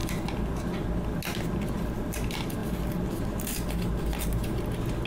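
Irregular small clicks and scrapes as a coiled smartwatch charging cable is worked loose from its black plastic holder by hand.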